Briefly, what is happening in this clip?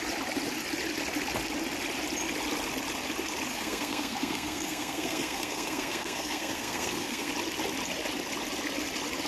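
Shallow creek water trickling and babbling steadily over rocks and roots.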